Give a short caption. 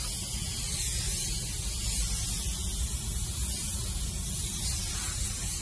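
Aerosol can of spray adhesive hissing as it is sprayed in long, steady passes.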